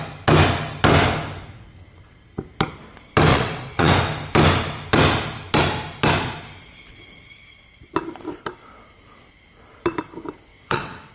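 Hammer blows on a steel seal driver, tapping a new twin-lip oil seal into a tractor's front wheel hub. The blows come in three runs of about two a second, each with a brief metallic ring. Between the runs there are light metal clinks as the driver is lifted and set back.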